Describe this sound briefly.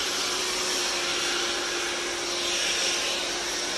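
Handheld hair dryer blowing steadily, with a low motor hum under the rush of air.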